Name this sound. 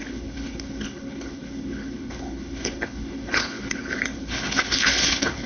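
chewing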